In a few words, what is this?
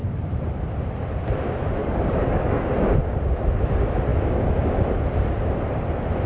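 volcano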